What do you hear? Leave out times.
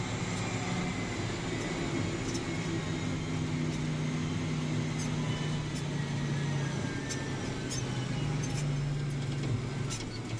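Heavy diesel mining machinery running with a loud, steady engine drone.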